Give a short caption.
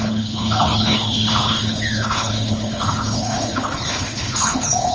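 Birds calling: short falling whistles and regularly repeated chirps.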